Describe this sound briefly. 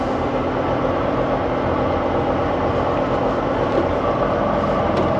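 Volvo VNL semi truck's diesel engine running steadily as the truck rolls slowly, heard inside the cab.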